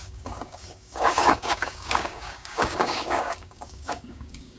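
Pages of a hardback book being turned and handled, several short papery swishes spread about a second apart.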